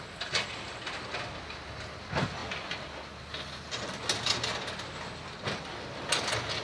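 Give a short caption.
Heavy construction machinery running, a steady rumble with irregular clanks and rattles.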